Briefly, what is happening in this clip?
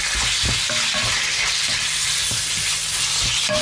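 Sliced ox cheek with garlic and ginger sizzling in hot oil in a non-stick frying pan, stirred and turned with a slotted plastic spatula that knocks and scrapes against the pan many times.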